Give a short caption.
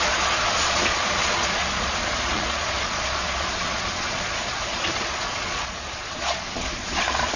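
Dried filefish strips in a thick, sweet red-pepper-paste glaze sizzling in a nonstick wok as they are stirred with a wooden spatula, with occasional scrapes and clicks.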